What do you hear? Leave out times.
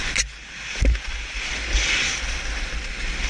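Snowboard sliding and scraping over packed snow, heard from a board- or helmet-mounted camera with wind buffeting the microphone.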